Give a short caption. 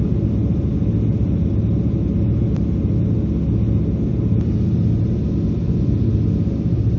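Kometa hydrofoil's diesel engines running at cruising power while the boat is foilborne, a loud, steady low drone heard from inside the passenger cabin, with the rush of water and spray along the hull.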